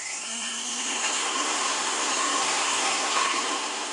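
Motor-driven sewing machine running as it stitches mosquito-net fabric. Its small electric motor starts abruptly and whirs up to a steady pitch within about half a second, then runs on steadily.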